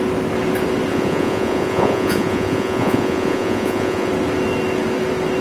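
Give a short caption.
Steady electrical hum of a standing DB Class 425 electric multiple unit heard in the driver's cab, with two constant tones.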